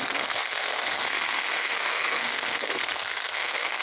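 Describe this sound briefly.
Fireworks going off in a dense, continuous crackling hiss.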